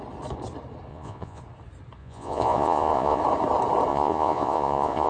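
Paint-pouring canvas spinner turning, a steady whirring noise that fades for a moment and comes back louder about two and a half seconds in.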